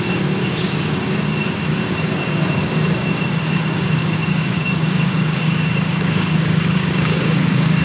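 A steady low mechanical drone, with faint steady high-pitched tones above it, growing slightly louder near the end.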